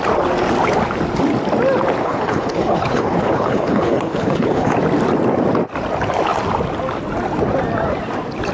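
Water splashing and lapping around a small boat's hull on open water, with wind on the microphone. The sound drops out for an instant about five and a half seconds in.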